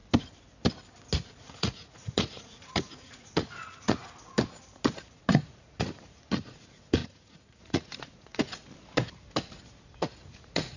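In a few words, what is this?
digging tool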